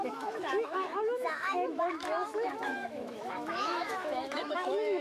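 A crowd of children talking and calling out over one another, many high voices at once.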